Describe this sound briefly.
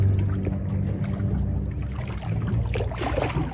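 Motorboat engine running at a distance, a steady low drone.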